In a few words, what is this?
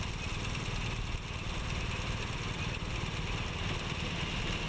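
train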